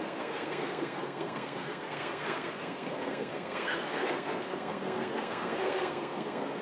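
Loaded coal hopper cars of a freight train rolling past, a steady rumble and clatter of wheels on rail, with a brief wheel squeal about three and a half seconds in.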